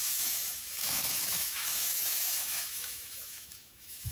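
African elephant bull chewing a mouthful of grass: uneven crunching, tearing and rustling, strongest about a second in and fading later. A short, dull, low thump near the end.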